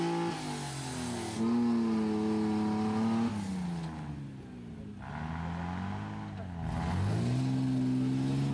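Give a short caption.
Mercedes G-Class 4x4's engine revving hard under load as it works through deep mud and up a step, its revs surging up and falling back several times.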